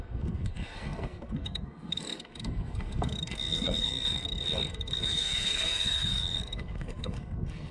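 Spinning reel being cranked against a hooked amberjack, with a steady high whine from the reel from about one and a half seconds in until near the end, and a few small mechanical clicks.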